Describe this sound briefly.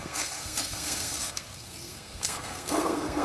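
Hose-fed trigger spray wand jetting water into a plastic bucket.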